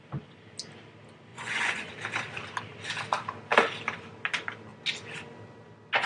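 Plastic takeout containers and a small lidded sauce cup being handled, giving a quick run of sharp clicks and crackles. A single soft thump comes just before, under half a second in.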